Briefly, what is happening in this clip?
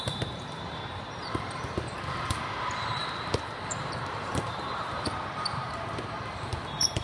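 Volleyball play in a busy tournament hall: irregular thuds of volleyballs being hit and striking the floor, with short high squeaks scattered throughout over a steady background din.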